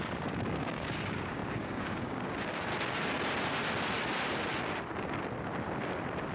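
Wind rushing over a phone microphone mixed with the road noise of a car driving at speed, a loud steady rush that swells and eases every second or two.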